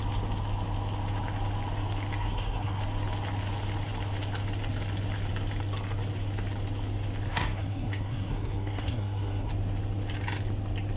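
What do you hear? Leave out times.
Thick tomato-based curry gravy simmering in a pan while being stirred with a silicone spatula, with a few scattered soft pops over a steady low hum.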